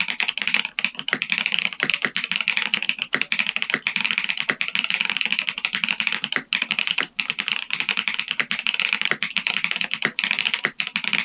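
Continuous rapid typing on a ZOOM75 TIGA 75% mechanical keyboard with WS POM+ switches and WS mountain teal amber keycaps, a dense, unbroken run of clacking keystrokes.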